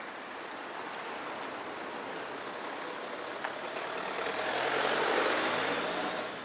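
A motor vehicle driving past: engine and tyre noise growing louder to a peak about five seconds in, then fading.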